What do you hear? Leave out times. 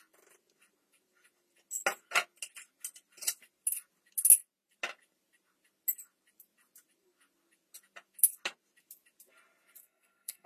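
A metal spoon clinks and scrapes against glass jars and a ceramic plate, in sharp scattered taps, while mayonnaise and mustard are scooped out and dabbed onto bun halves.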